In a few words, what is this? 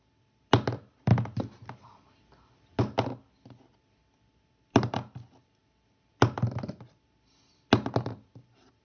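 highlighter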